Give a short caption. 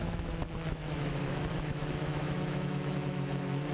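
DJI Phantom quadcopter's electric motors and propellers buzzing close to the on-board camera, their pitch swelling up and down as the drone flies. A rushing hiss and a thin, steady high whine sit underneath.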